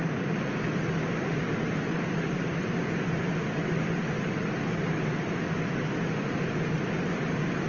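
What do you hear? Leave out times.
Steady rush of a fast-flowing river, an even noise that does not change, with a low steady hum beneath it.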